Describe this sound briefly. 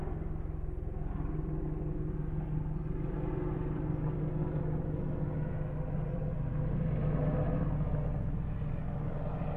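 Steady propeller hum of a small multirotor drone in flight.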